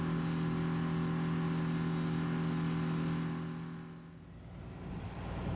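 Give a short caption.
Oliver 1950 tractor's Detroit Diesel two-stroke engine running steadily under load at a constant working speed.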